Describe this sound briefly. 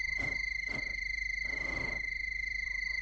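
A steady, high-pitched trill of a night-calling animal.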